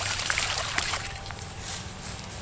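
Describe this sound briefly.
A small hooked bass splashing at the pond surface as it is reeled in and lifted dripping out of the water.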